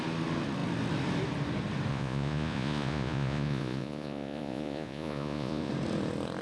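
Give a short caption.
Supermoto race motorcycles revving up and down, the engine pitch rising and falling again and again as the bikes brake into corners and accelerate out.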